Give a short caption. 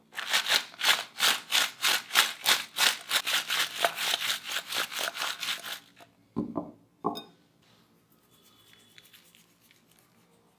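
Fried potato cubes tossed in cheese powder inside a glass bowl.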